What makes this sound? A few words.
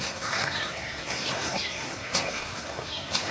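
footsteps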